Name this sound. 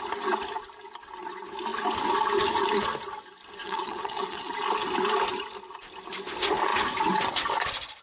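toilet cistern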